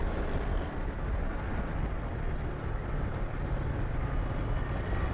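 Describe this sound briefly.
Steady, loud wind rush and engine noise from a moving motorcycle, with road traffic around it.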